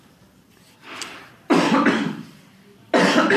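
A man coughing hard into his hand in two fits: a short one about one and a half seconds in and a longer one near the end. It is the heavy, persistent cough of a tuberculosis patient.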